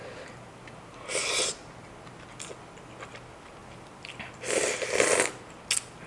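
A person slurping thick udon noodles in creamy sauce, then sipping the sauce from a wooden spoon: a short slurp about one and a half seconds in and a longer, louder one about four and a half seconds in, with a brief click near the end.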